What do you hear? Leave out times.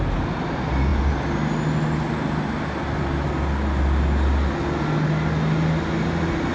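Class 150 Sprinter diesel multiple unit's Cummins diesel engines running.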